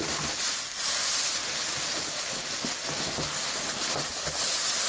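Thin plastic bag crinkling and rustling as a boxed toy is pulled out of it, with many small crackles throughout.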